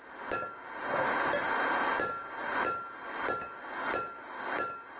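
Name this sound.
forging hammer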